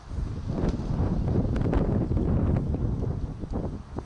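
Wind buffeting the camera's microphone: a low, noisy rumble that swells about half a second in and eases near the end.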